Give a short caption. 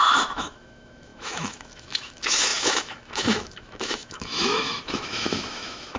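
Close-miked eating sounds of a person with a mouthful of stretchy melted cheese: wet chewing and crunching in separate bursts.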